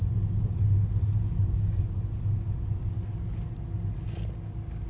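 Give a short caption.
Low, steady rumble of a car driving slowly, heard from inside the cabin.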